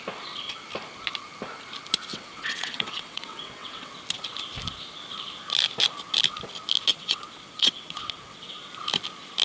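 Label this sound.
seed husks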